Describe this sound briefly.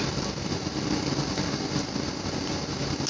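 A spoon stirring a stiff flour-and-water dough in a mixing bowl, knocking and clicking against the bowl's side a handful of times. The wheat gluten flour is soaking up the water and turning into a spongy dough.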